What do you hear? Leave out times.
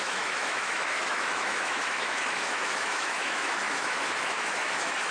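A string orchestra's final held chord fades away.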